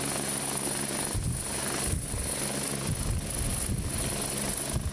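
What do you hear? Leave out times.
Agusta A109 twin-turbine helicopter running at full rotor speed.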